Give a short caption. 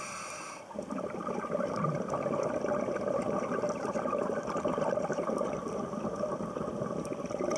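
Scuba diver breathing through a regulator underwater.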